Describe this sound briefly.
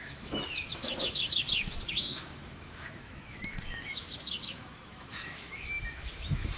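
Small birds chirping on and off.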